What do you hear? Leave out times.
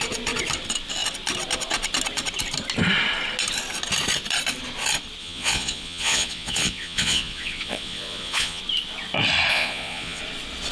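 Oyster shells being scrubbed and rubbed together: steady rasping scrapes broken by frequent sharp clicks of shell on shell, with a few louder strokes.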